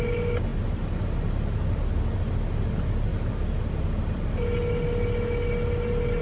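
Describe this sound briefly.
Telephone ringback tone heard through the phone's earpiece.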